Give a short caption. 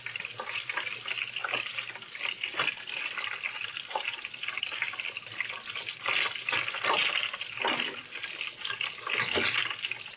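Battered fish deep-frying in a pan of hot oil: a steady sizzle with small crackles.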